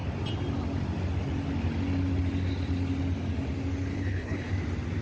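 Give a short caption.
Busy city street traffic: a steady rumble of motorcycle and car engines passing close by.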